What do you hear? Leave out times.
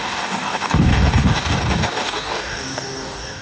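Electric motor and propeller of a Durafly Bf 109 radio-controlled model warbird at takeoff power.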